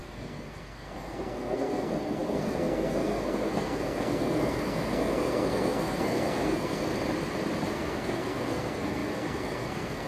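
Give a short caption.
Class 170 Turbostar diesel multiple unit coming into the platform. Over a steady low hum its sound slowly grows.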